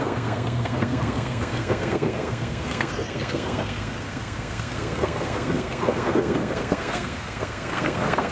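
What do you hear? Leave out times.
Off-road vehicle engine running with a steady low hum, over wind noise on the microphone.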